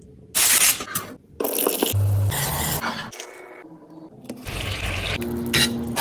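A string of short kitchen sounds, in separate bursts of about a second each: metal pans and utensils clinking and scraping.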